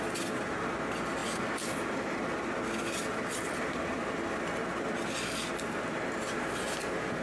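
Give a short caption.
Knife blade scraping the skin off a fresh ginger root, in many short, irregular scraping strokes over a steady background hum.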